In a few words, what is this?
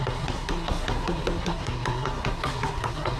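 kitchen utensil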